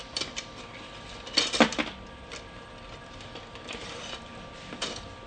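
Arrows being handled: light clicks and rattles of shafts knocking together, with a louder clatter about one and a half seconds in.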